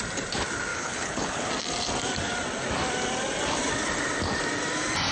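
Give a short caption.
Electric drive motor and gearbox of a Traxxas TRX-4 RC crawler whining up and down in pitch as it drives off-road, with scattered clicks of tyres on dirt and stones.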